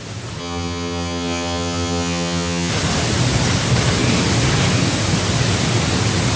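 Steady hiss with a low hum underneath, growing louder over the first three seconds and then holding steady.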